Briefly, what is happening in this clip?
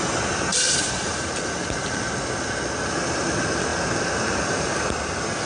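Jetboil canister gas stove burning with a steady rushing roar while water is poured into its cup.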